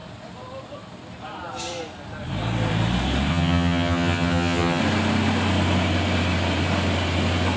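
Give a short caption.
Heavy truck's diesel engine working hard under load on a steep climb.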